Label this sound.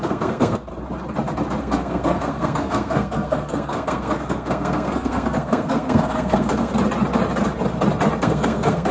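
toy car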